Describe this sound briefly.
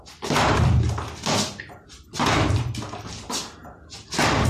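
Bare-fist kizami zuki jab punches striking a wall-mounted wooden makiwara striking post.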